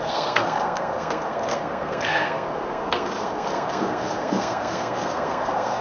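Paint roller on an extension pole rolled back and forth over rough OSB deck flooring: a steady rubbing of the paint-laden nap on the coarse board, with a few faint clicks.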